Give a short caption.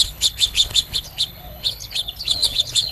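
Small songbirds at a seed feeder, house finches among them, chirping busily and without pause, many high chirps overlapping. A few short low thumps are heard now and then.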